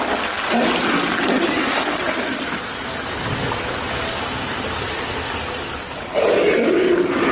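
Egg curry simmering in a karahi, a steady sizzling and bubbling hiss that grows louder and busier about six and a half seconds in.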